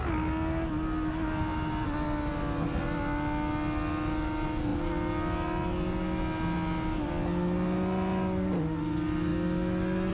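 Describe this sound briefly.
Kawasaki Z800's inline-four engine running at steady cruising revs on the move, with wind rush on the microphone. The engine note holds mostly level.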